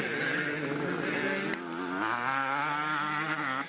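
Two-stroke motocross bike engines running at high revs, their pitch rising and falling as the riders throttle through the track. The sound changes abruptly about two seconds in and drops in level just before the end.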